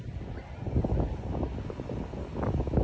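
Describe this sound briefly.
Low, irregular rumbling noise on the microphone with many small bumps, like wind or handling noise.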